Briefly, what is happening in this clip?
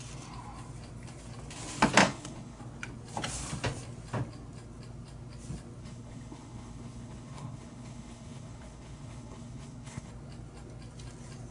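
Scattered, irregular small clicks and knocks of small metal lighter parts being handled on a workbench, over a steady low hum, with a few sharper knocks spread through.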